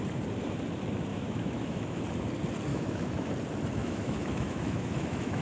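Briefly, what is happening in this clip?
Steady rushing noise of a hot lahar, a volcanic mudflow of ash, mud and water, surging over rocks.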